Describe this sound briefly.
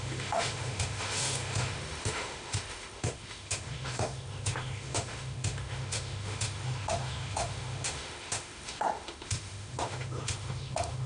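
A long wooden pestle pounding yellow paste in a mortar.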